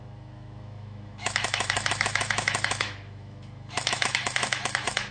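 Elite Force M4 CQB airsoft electric rifle (metal gearbox, 9.6 V battery) firing two rapid strings of shots, each lasting about a second and a half, with a short pause between them.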